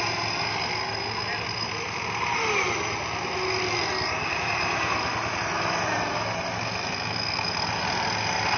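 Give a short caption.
An off-road 4x4's engine running at low revs as the vehicle crawls through deep mud, with people talking over it.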